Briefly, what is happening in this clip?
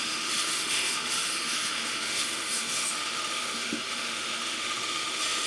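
Bandsaw running steadily as its blade cuts through a wooden shoe last, trimming wood from the sides of the block to narrow the last.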